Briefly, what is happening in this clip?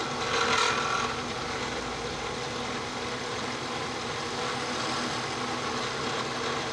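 An industrial electric drill, used as the spindle of a homemade mill-lathe, starts after a few light clicks and runs steadily with a motor whine while its twist bit works a white plastic coil bobbin clamped in a vise.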